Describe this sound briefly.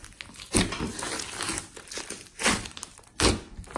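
Hands squeezing, stretching and folding thick glossy slime with small beads mixed in, making wet crackles, pops and tearing sounds in irregular bursts, with a couple of short pauses.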